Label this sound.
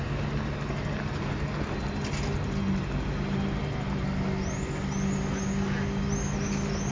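outdoor ambience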